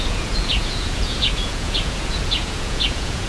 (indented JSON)
{
  "title": "Aukštadvario seniūnija, Litauen - Lithuania, farm house, morning time",
  "date": "2015-07-01 07:00:00",
  "description": "At a farmhouse in the Lithuanian countryside in the morning time. The sounds of bird communication, a mellow morning wind coming uphill from the fields, no cars, no engines\ninternational sound ambiences - topographic field recordings and social ambiences",
  "latitude": "54.63",
  "longitude": "24.65",
  "altitude": "167",
  "timezone": "Europe/Vilnius"
}